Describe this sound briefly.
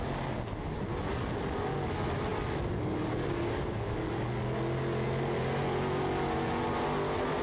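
Dirt modified race car's V8 engine at racing speed, heard from on board.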